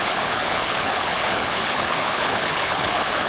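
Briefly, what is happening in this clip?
Fountain jets splashing steadily into a wide stone basin, a continuous rushing hiss of falling water.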